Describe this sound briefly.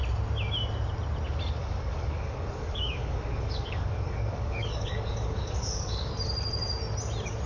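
Rainforest ambience: many birds chirping and calling in short notes throughout, over a steady low rumble.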